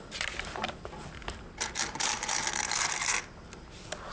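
Clicks and rattling from a cordless drill being handled in the hands, with no motor running. There is one sharp click about half a second in, then a quick run of clicks and scraping from about two seconds in that stops near three and a half seconds.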